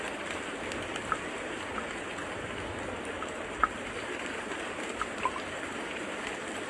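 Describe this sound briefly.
Water-sounds ambience of a Samsung QLED TV's Ambient Mode 'Water' scene.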